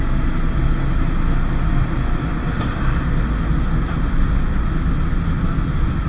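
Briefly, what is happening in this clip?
Vintage tram running along the track, with a steady rumble of motor and wheels on the rails.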